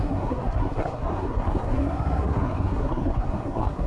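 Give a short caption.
Motorcycle engine running at low speed over a rough dirt track, a steady pulsing rumble.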